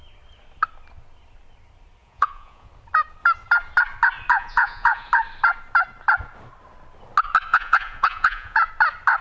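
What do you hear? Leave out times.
Turkey calling on a hand-worked turkey call.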